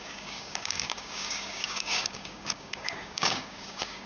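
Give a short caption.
A full plastic water jerrycan, about 30 kg, being shoved in short pushes across a ceramic tile floor. It makes a string of sharp clicks and knocks with brief scrapes.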